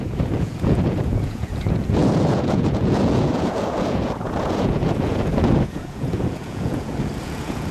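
Wind buffeting the microphone, a low rushing noise that drops somewhat about five and a half seconds in.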